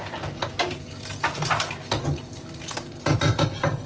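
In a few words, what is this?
water tap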